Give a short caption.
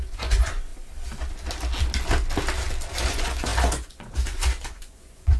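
Cardboard trading-card box being opened and its foil-wrapped packs handled by gloved hands.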